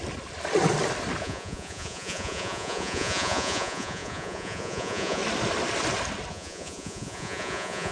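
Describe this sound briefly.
Ocean surf breaking on a beach: a continuous wash of waves that swells and falls in repeated surges.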